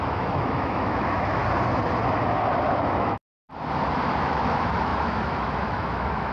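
Steady hum of road traffic, an even rushing noise with no distinct vehicles standing out. It cuts out completely for a moment about halfway through, then resumes.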